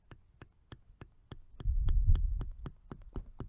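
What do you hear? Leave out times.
Engine oil glugging as it is poured from a plastic bottle into the filler neck of a Renault 2.0 dCi diesel engine.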